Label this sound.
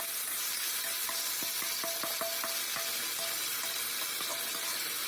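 frying chicken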